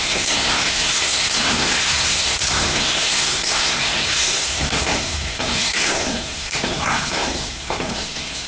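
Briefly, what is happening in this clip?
Paneer and chickpea curry sizzling in a metal kadhai while a spatula stirs it, with scattered knocks and scrapes of the spatula against the pan.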